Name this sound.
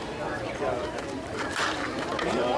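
softball bat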